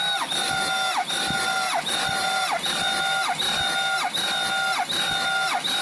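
Ford 6.0L Power Stroke V8 diesel being cranked over by its starter during a compression test, turning but not firing. It is a loud, steady starter whine whose pitch sags and recovers about every three-quarters of a second as the engine comes up against compression.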